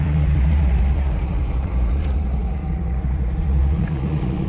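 A car engine running close by, a steady low rumble that is loudest about a second in and drops away about four seconds in.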